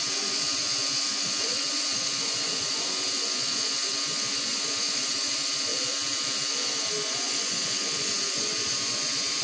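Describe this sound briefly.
Permanent-makeup pen machine running with a steady, high-pitched electric buzz as its needle works hair strokes into an eyebrow.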